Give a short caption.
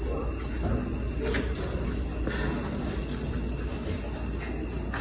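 Steady high-pitched insect chorus that does not change, with a few faint soft knocks.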